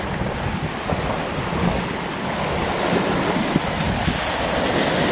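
Sea waves surging and breaking over shoreline rocks just below, with wind buffeting the microphone.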